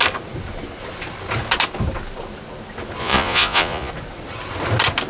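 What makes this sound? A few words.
boat cabin gear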